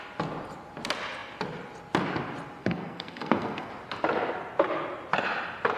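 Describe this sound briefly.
A theatre's main stage curtain being hauled closed by hand on its rope and pulleys.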